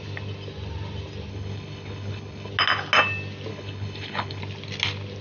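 A cooking utensil clinking against cookware while ingredients go in: a sharp double clink with a short ring about two and a half seconds in and one more clink near the end, over a low steady hum.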